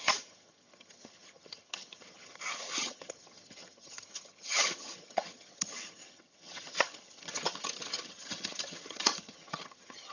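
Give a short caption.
Plastic wrapping and foil sachets crinkling and rustling in irregular sharp crackles as the contents of a small metal survival tin are handled and unpacked, with brief quieter pauses.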